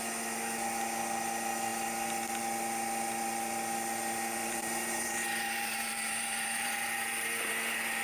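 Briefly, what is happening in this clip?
Vacuum pump running steadily, a hum with a high hiss, holding vacuum on a bagged composite layup during resin infusion.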